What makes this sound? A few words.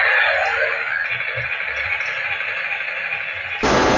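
helicopter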